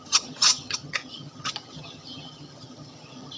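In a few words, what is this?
comb cutting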